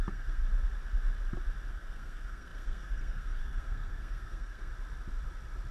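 Wind buffeting a camera microphone as a steady low rumble, over the even rushing hiss of a river below, with a few faint knocks.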